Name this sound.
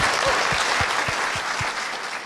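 applause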